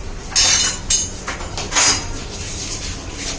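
A few light knocks and scrapes of a glass jar with a plastic lid being handled and set down, the sharpest one about two seconds in.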